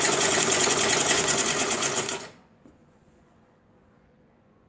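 Black old-style sewing machine running fast as it stitches through cotton fabric, a rapid, even mechanical rattle with a steady hum beneath it. It stops abruptly about halfway through.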